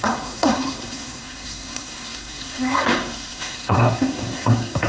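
Onion slices frying in oil in a wok, with a steady sizzle. A wooden spatula stirs and knocks against the wok a few times: twice near the start, once about three seconds in, and a cluster of heavier knocks near the end.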